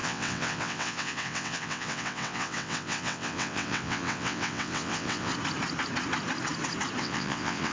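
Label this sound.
steam traction engine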